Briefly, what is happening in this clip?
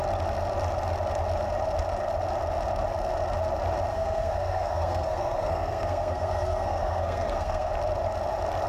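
Bicycle riding along a paved bike lane: steady tyre and drivetrain hum with a low rumble of wind on the camera microphone.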